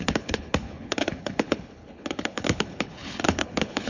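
Fireworks display: a rapid, irregular run of sharp bangs and pops, about five a second, from shells launching off a barge and bursting overhead. A spell of hiss comes a little after three seconds in.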